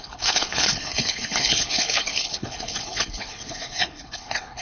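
Handling noise from a trading-card pack and its packaging being picked up and moved: scattered sharp clicks and knocks, the loudest just under a second in and another about two seconds in, over light rustling.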